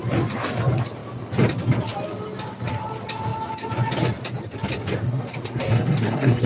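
Interior ride noise of an auto-rickshaw on the move: its engine running with a steady low hum, and frequent rattles and knocks from the body.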